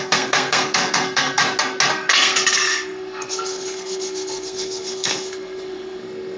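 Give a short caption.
Stick (SMAW) arc welding with a 6013 electrode on 14-gauge square steel tube.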